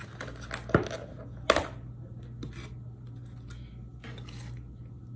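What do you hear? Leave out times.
Clear plastic takeaway salad container being opened.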